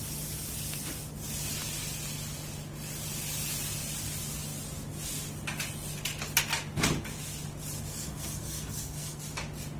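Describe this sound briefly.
Short-nap paint roller on an extension pole rolling thinned emulsion paint onto a smooth plaster wall: a repeated rasping swish with each stroke, over a steady low hum. A few sharp clicks come late on.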